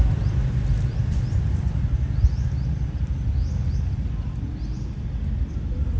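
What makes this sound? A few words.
vehicle engine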